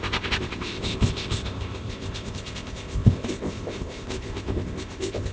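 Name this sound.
brush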